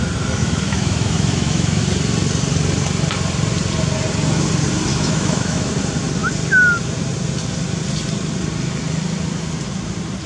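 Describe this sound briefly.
Steady low outdoor rumble with no clear source.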